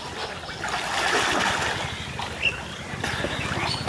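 Pond water sloshing and splashing around a person wading chest-deep, swelling about a second in.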